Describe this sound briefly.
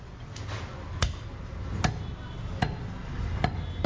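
Butcher's cleaver chopping through goat meat and bone on a chopping block.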